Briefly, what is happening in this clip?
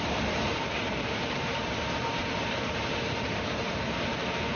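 Bus cruising at highway speed, heard from inside the cabin: steady engine and tyre rumble with a faint constant whine.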